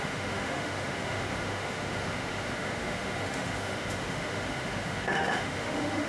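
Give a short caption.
Pork broth simmering in a nonstick pot over a gas burner, a steady hiss.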